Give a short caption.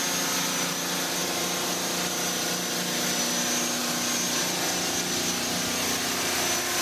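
Detroit Diesel 450 kW generator set's diesel engine running steadily at its constant governed 1800 rpm speed, a loud even drone with no change in speed.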